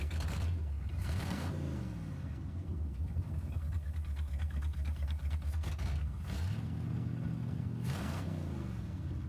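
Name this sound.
car engine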